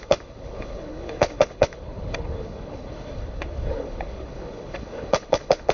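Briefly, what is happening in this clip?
Airsoft rifle firing.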